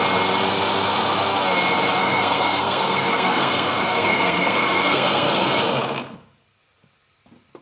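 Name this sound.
mixer grinder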